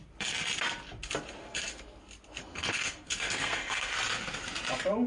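Aluminium rail being worked loose from a pile of junk: irregular metallic clicks, knocks and scraping as things are shifted.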